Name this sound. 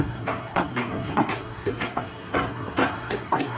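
clicks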